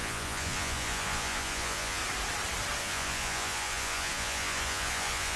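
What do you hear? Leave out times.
Heavy rain pouring steadily in a thunderstorm, with low rumbling underneath.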